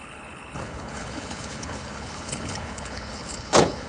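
Light clicks and jingles of car keys, then a single sharp, loud clunk near the end as the car's door latch is pulled open.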